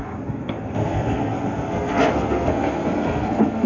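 Borewell drilling rig machinery running with a loud, steady noise, with a couple of short metallic knocks standing out.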